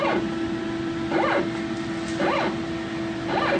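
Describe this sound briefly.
Motorized positioning stage of an ultrasound field-scanning rig stepping the hydrophone.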